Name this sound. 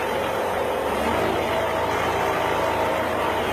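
boat engine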